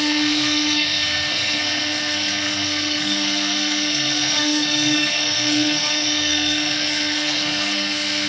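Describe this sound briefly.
CNC router spindle running at speed with its bit carving grooves into an MDF door panel: a steady whine and hum over the noise of the cutting, swelling slightly now and then.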